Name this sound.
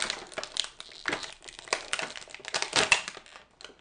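plastic packaging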